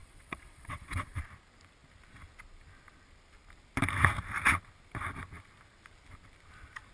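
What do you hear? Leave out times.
Skis hissing through deep fresh powder snow.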